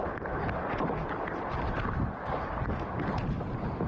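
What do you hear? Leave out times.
Wind buffeting the microphone over rushing sea water around a kayak paddling in through small surf, with a few sharp knocks or splashes along the way.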